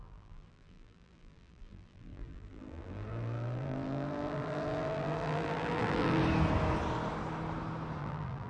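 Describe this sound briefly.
Ford Escape SUV's four-cylinder petrol engine under hard acceleration.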